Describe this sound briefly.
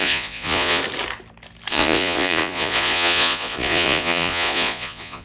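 A clear plastic bag of loose SS109 5.56 mm brass cartridges being picked up and handled: the plastic crinkles while the rounds clink and rattle against each other. It comes in two long stretches.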